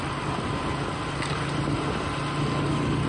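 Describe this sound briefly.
Motorcycle running steadily at road speed, a low engine hum under wind buffeting the microphone.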